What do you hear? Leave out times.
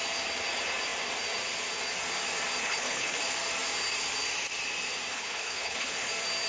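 Hoover React Powered Reach Premier cordless stick vacuum running steadily as it is pushed across a hard floor: an even rush of air with a steady high whine from the motor.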